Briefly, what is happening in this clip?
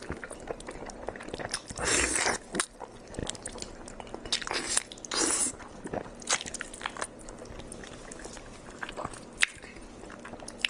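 Close-miked, wet biting and chewing of sticky braised pork meat torn off the bone, with irregular mouth smacks and clicks throughout.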